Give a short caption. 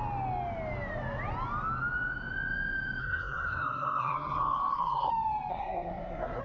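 Emergency vehicle siren in a slow wail.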